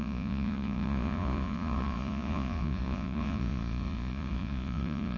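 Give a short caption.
Kawasaki Brute Force 750 ATV's V-twin engine running steadily under way, its note rising and falling a little as the throttle changes.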